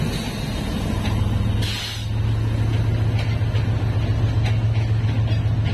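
Diesel locomotive engine running with a steady low hum. About one and a half seconds in comes a short hiss of air, and a few faint clicks follow.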